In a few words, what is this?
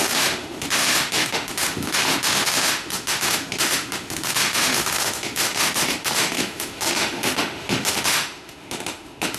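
firework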